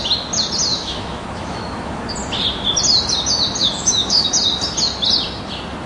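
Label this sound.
bird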